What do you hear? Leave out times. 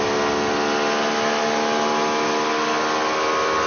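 Remanufactured 175 HP Evinrude V6 two-stroke outboard running at high speed with the boat on plane.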